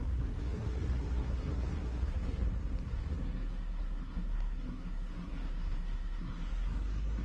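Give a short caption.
Steady low engine rumble of a moving vehicle.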